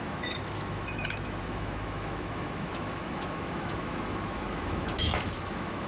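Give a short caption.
A few light glass clinks.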